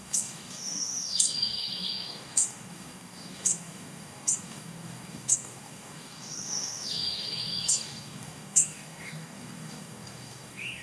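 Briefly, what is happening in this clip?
Looped birdsong.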